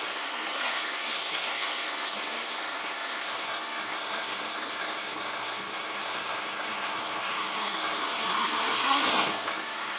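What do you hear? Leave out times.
Steady rush of water from a pond fountain with small waves lapping and wind on the microphone.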